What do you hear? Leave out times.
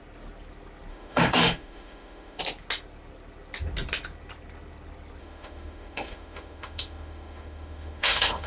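Small parts of a WE M4 gas blowback airsoft rifle clicking and knocking as they are handled and fitted together during assembly.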